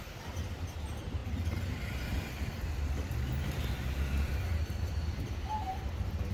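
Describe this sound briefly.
Busy street ambience: steady traffic noise from cars on the road alongside, with a few short horn-like tones and a couple of brief knocks.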